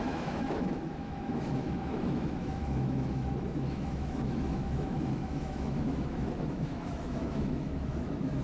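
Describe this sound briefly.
Berlin U-Bahn Type G subway train in motion, heard from inside the car: steady rumble with wheels clattering over the rail joints.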